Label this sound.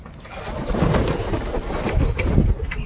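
crow wings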